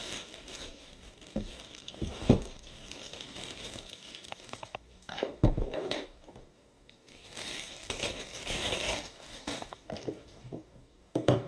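Clear plastic bag crinkling and rustling in irregular spells as it is pulled off a boxed power tool, with a few knocks of hard plastic against the table.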